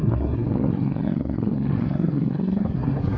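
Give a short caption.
Bell Boeing V-22 Osprey tiltrotor flying low and approaching overhead.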